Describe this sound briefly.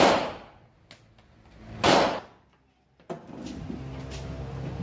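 Rock Island Armory Tac Ultra FS HC pistol firing about eleven single shots, each with a short echo off the walls of an indoor range.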